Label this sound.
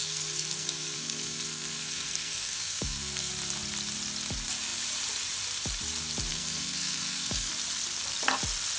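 frying food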